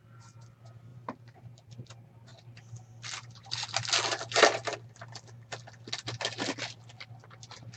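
Foil trading-card pack being torn open and crinkled, a noisy burst lasting about a second and a half starting a little over three seconds in. It is followed by quick soft clicks and rustles of the cards being handled.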